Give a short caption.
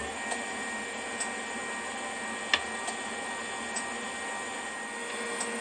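Tool turret of an EMCO PC Turn 50 mini CNC lathe, its motor running to index the turret to a new tool position.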